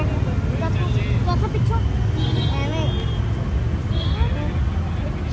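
Steady low outdoor rumble like distant traffic, with scattered short voice-like glides over it, faint distant voices or calls.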